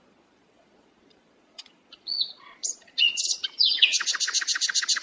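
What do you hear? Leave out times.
Small songbird chirping in short scattered calls.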